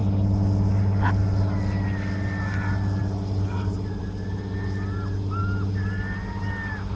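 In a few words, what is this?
duckling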